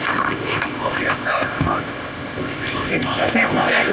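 A football kicked on a grass pitch, with a few more sharp knocks in the first second, and players' voices calling out across the field after it.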